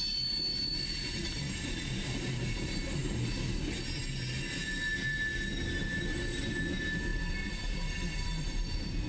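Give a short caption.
A freight train of coal cars rolling past with a steady low rumble. The wheels squeal in thin, high-pitched tones that come and go.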